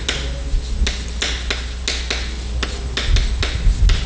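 Chalk tapping on a blackboard as Korean characters are written stroke by stroke: a run of sharp, irregular clicks, about three a second.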